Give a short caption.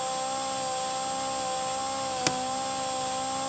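Electric drill boring slowly through thin metal with a thin bit.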